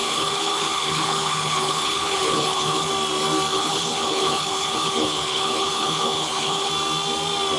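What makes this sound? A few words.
orbital sander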